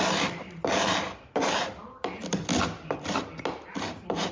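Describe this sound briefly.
Hand scraper scraping old glue off the wood inside an early-1800s clock case, in quick short strokes that come in bursts with brief pauses between them.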